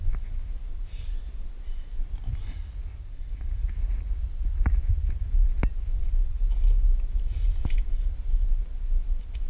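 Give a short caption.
Climbing noise picked up by a body-worn camera.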